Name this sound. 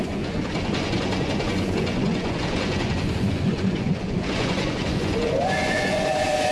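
steam whistle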